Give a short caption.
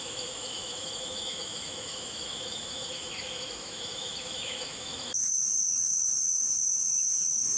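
Insect chorus, steady and high-pitched, made of several even shrill tones.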